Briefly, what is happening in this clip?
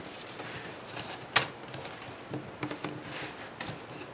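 Irregular clicks, taps and small snaps of a laptop's plastic case: the keyboard top case handled and its edge latches pressed into place.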